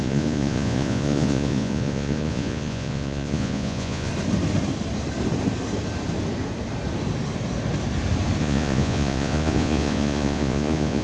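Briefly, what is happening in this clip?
Double-stack container well cars of a freight train rolling past steadily, a continuous noise of steel wheels on rails.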